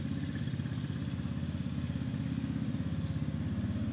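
Small 125cc single-cylinder gas engine of a mini jeep golf cart idling, a steady fast putter.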